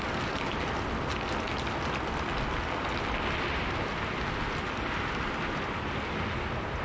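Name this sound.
rain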